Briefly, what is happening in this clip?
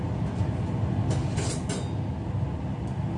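Long wooden chopsticks stirring and tossing fried rice vermicelli in a large stainless steel pan.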